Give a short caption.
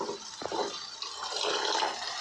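Water poured from a jug into a pan of frying masala, with a steel spoon stirring and scraping in the aluminium kadhai.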